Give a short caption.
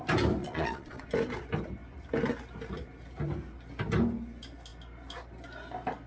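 Knocks and clatter of things being handled in an open refrigerator as it is cleaned out, over a low steady hum.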